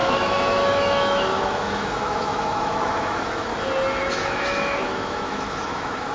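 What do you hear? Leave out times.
Black bear's death moan.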